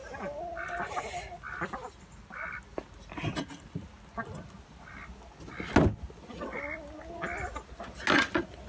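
Chickens calling, short repeated notes and low wavering murmurs. A hard knock about six seconds in and a quick cluster of knocks a couple of seconds later, the loudest sounds, from the small muck shovel and bucket.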